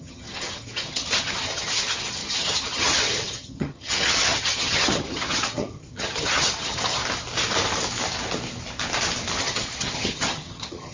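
Large plastic zipper storage bag rustling and crinkling in irregular bursts as a seasoned brisket is slid into it and the bag is handled and sealed, loudest about three and a half seconds in.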